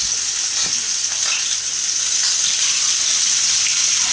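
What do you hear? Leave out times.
Hand squishing and kneading a wet mixture of raw rohu fish roe and chillies in a steel pan, small wet clicks and squelches over a steady sizzling hiss.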